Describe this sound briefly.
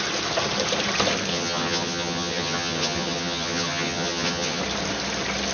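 Steady hiss like running or trickling water, with a faint low hum underneath.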